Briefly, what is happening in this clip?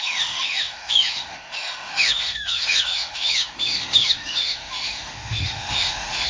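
A flock of caged parrots chattering and squawking, with many quick overlapping chirps.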